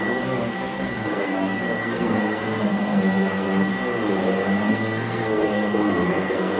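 Sanitaire SC899 commercial upright vacuum running over a carpet mat: a steady high whine over a motor hum whose pitch wavers as it is pushed back and forth, with faint ticks and crunching from salt grains being sucked up.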